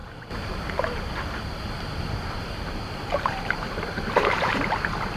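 Water splashing and sloshing as a hooked bighead carp (tongsan) is scooped into a landing net, over a steady hiss.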